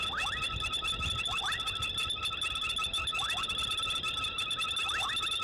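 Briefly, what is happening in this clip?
Night chorus of frogs and insects at a waterhole: a steady, shrill trilling that doesn't let up.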